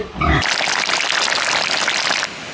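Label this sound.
pig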